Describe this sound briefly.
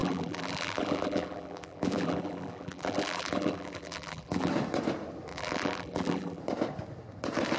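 Fireworks display.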